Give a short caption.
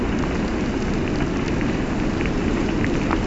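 Steady rain falling in a forest: an even hiss with scattered single drops ticking.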